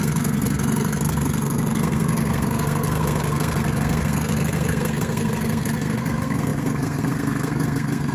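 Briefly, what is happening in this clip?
1979 Johnson 15 hp two-cylinder two-stroke outboard running steadily in a test tank, its pitch and level holding even throughout. It is running as it should: the non-starter is fixed.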